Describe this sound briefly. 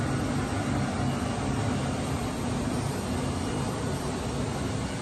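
WFL M35G Millturn CNC turning center powered up and idling: a steady low hum under an even fan-like hiss that does not change.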